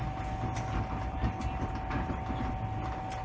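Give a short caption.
Cab sound of a Toronto streetcar.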